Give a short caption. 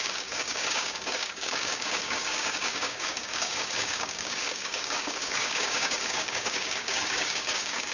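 Plastic bag crinkling and rustling as it is shaken with sliced squash and zucchini and dry fish-fry breading mix inside, the slices knocking together.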